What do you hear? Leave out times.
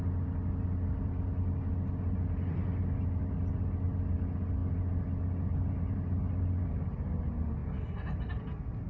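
Hitachi Class 800 train running on its underfloor diesel engines, heard from inside the saloon: a steady engine drone over the rumble of the train in motion.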